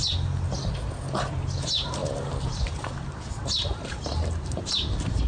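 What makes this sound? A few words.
bird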